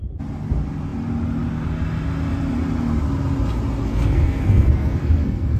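Low motor rumble with a steady hum, growing gradually louder over several seconds.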